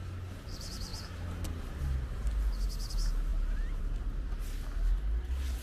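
A small bird singing a short, rapid high trill about every two seconds, over a steady low rumble that swells louder partway through.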